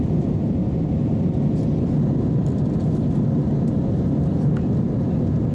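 Airbus A320 jet engine and airflow noise heard inside the passenger cabin during the climb after takeoff: a loud, steady, low drone with a faint steady hum.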